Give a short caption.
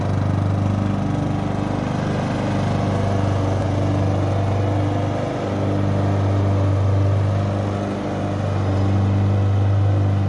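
Husqvarna riding lawn mower running at a steady speed while cutting grass.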